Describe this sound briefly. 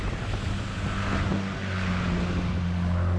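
Tiller-steered outboard motor driving a small fishing boat over waves, with wind buffeting the microphone and water rushing and slapping against the hull.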